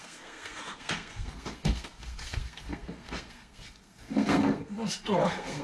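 Knocks and clatter of a jacket and hangers being put on a coat rack, with a few heavier thumps, then a man's voice speaking in the second half.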